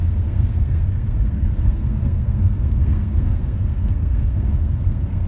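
Steady low rumble inside a moving car's cabin, from engine and tyre noise, as the car drives over a rough unpaved dirt road.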